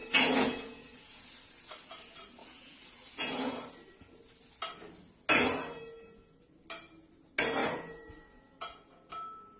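A spatula knocking and scraping against a stainless-steel kadai as mango pieces are stirred: irregular clanks every second or so, some leaving a short metallic ring.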